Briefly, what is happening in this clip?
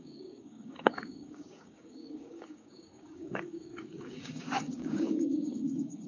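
Night insects chirping steadily.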